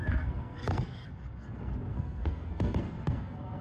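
Aerial firework shells bursting: a run of sharp bangs, a cluster about half a second in and another about two and a half seconds in, over a low rolling rumble.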